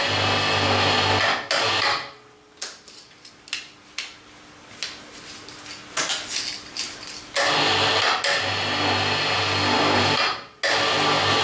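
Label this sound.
electric hoist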